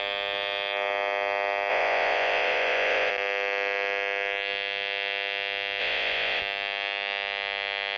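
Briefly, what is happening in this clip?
High-frequency RF meter's speaker buzzing steadily as it turns the pulsed microwave signal of a VTech cordless phone base into audio: a dense, even buzz.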